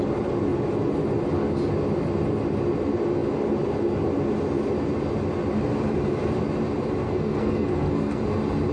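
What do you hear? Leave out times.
Fokker 50's twin turboprop engines and propellers running at low taxi power, a steady drone with several held tones, heard from inside the cockpit as the airliner taxis back along the runway after landing.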